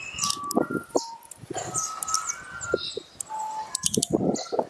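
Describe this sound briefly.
Birds chirping in the background over metallic clicks and knocks of a chuck key being turned to tighten a lathe chuck.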